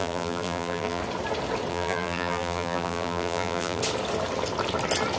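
Potato curry gravy simmering in a kadhai on a lit gas stove, a quiet, steady bubbling hiss, with a couple of faint clicks near the end.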